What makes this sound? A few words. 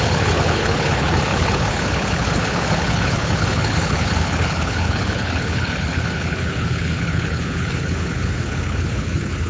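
diesel engine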